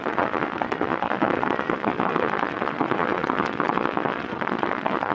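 Many paintball markers firing rapid streams of shots at once, a dense, unbroken crackle of pops.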